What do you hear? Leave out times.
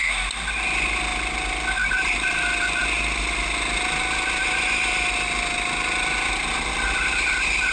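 Racing kart engine at racing speed, picked up by an onboard camera, its pitch rising and falling through the corners.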